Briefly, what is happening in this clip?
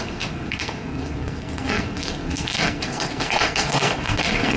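Foil wrapper of a Pokémon TCG booster pack crinkling as a child's hands tear it open, in irregular bursts of crackling.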